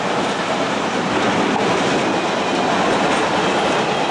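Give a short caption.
Reading & Northern passenger coaches rolling past at speed: a steady loud rumble with repeated sharp clicks of the wheels over rail joints and the crossing.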